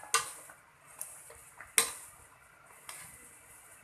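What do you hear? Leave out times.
Metal ladle stirring pork steak in a metal wok, scraping and knocking against the pan at irregular intervals. Under it comes a faint hiss from the simmering sauce.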